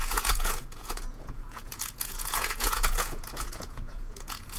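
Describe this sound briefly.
Foil wrapper of a Bowman baseball card pack being torn open and crinkled by hand, with cards rustling and slid against each other as they are sorted; irregular crackling and rustling throughout.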